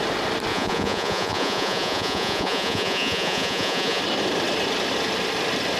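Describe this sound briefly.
Truck and crane engines idling steadily.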